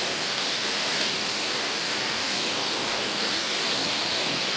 Sospirolo BL, Italia - La Soffia
The thunderous noise of the "La Soffia" waterfall.
BL, VEN, Italia, 24 August 2019